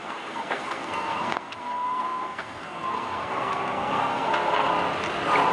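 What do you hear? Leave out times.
Subaru Forester driving through deep snow, heard from inside the cabin.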